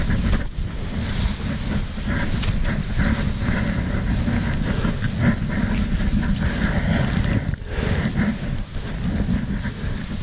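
Wind buffeting the microphone with a steady low rumble, over repeated crunching footsteps through deep snow.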